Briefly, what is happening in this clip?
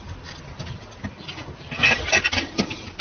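Handling noise from a plastic battery-pack housing and its wiring: scattered small clicks and taps.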